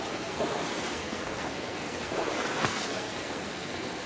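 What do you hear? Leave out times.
Shallow rocky river rushing steadily as someone wades through it knee-deep, with a few brief splashes.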